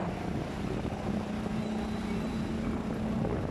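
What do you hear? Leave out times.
Steady engine hum with wind and road noise from a vehicle moving through city traffic.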